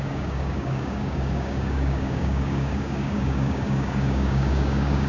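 Ride-on floor scrubbers running across a marble floor: a steady low mechanical hum over a constant hiss. It grows louder in the second half as one machine passes close.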